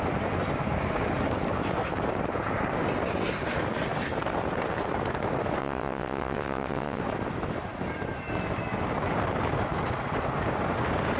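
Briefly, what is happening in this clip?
Steady wind and road noise from a moving car, mixed with a Kansas City Southern freight train's locomotives and gondola cars running alongside.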